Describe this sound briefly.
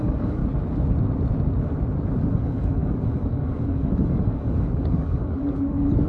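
Wind rushing over the microphone of a camera mounted on a moving bike.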